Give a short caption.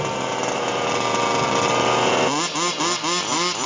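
Small two-stroke gas engine of a 1/5-scale RC car revving up and dropping back over and over as it is driven hard.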